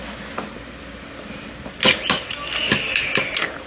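Small hard plastic toys being handled on a wooden tabletop: a quick run of sharp clicks and knocks starting about halfway through, after a quieter first half with one faint click.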